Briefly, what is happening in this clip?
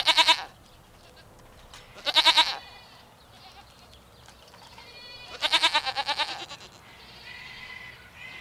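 Goats bleating: about nine separate calls, some in quick pairs, over a faint steady background hiss.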